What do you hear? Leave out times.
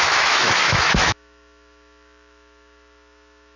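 A handheld microphone being handled and set down.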